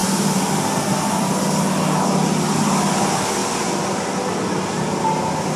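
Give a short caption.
Automatic car wash heard from inside the car: water spray hissing against the windows and body over the steady running of the wash machinery and brushes. The spray swells in several waves as the jets sweep past.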